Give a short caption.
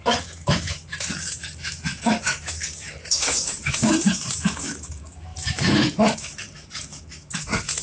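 Two dogs playing rough, with a few short dog whimpers and a metal link chain rattling and dragging on a tile floor in quick jangles.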